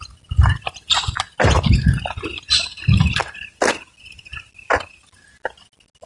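Footsteps crunching on dry dirt and gum-leaf litter: irregular soft thuds with a crisp crackle, thinning out in the second half.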